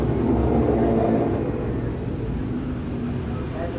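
Steady low rumble of background noise, a little louder in the first second or two, with a faint indistinct murmur.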